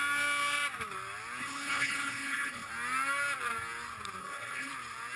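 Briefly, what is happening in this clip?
Snowmobile engine revving up and down in repeated throttle blips under load in deep powder.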